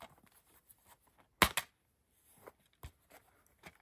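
Plastic Blu-ray case being handled and snapped open: small clicks and rustles, a loud double snap midway, and another sharp click about three seconds in.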